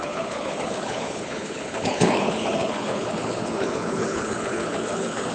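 A green and gray 1.5 hp inflatable (bounce-house) blower runs steadily, blowing air through a launch tube. About one and a half seconds in there is a sudden short pop as a ball is blasted out of the tube.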